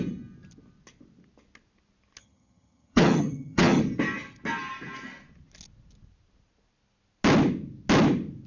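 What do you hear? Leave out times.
Glock 17 9 mm pistol firing nine shots, mostly in quick pairs with a pause between groups, each shot echoing off the walls of an indoor range. A few faint clicks come before the first shot.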